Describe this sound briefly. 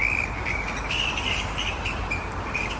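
A roosting colony of grey-headed flying foxes calling: a steady stream of short, shrill, overlapping squawks and chatter, with sharper single calls standing out now and then.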